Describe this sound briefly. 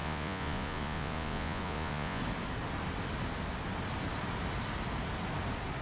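Wind buffeting the action camera's microphone on a moving motorcycle, a steady loud rumble, with the KTM Duke 125's single-cylinder engine running at a steady cruise and tunnel traffic noise underneath.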